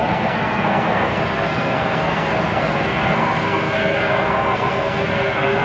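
Steady engine drone with a rush of wind and water, holding level throughout.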